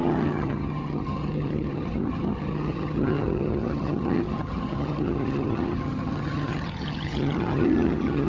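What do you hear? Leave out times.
Off-road dirt bike engine under race riding, its pitch rising and falling again and again as the throttle is worked through the woods, heard from a camera mounted on the rider or bike.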